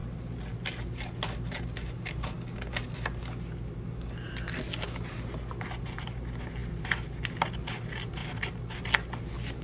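Small craft scissors snipping paper: a string of short, irregular snips, with the paper sheet handled between them.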